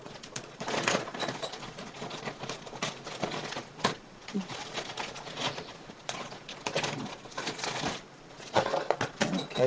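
Steady background hiss with scattered faint clicks and rustles.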